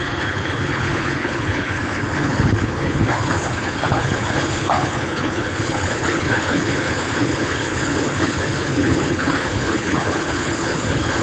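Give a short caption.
Steam locomotive moving slowly through a station yard: a steady hiss of steam.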